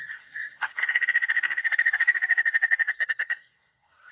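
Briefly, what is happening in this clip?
White-crested laughingthrush (poksay hongkong) singing in full voice.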